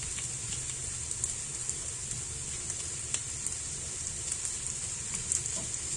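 Spiced prawns frying in oil in a nonstick pan while being stirred with a wooden spatula: a faint steady sizzle with scattered small pops and crackles.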